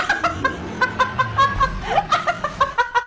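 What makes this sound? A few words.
laughter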